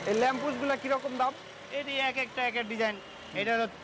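Speech: a man talking in short phrases, over faint steady street background noise.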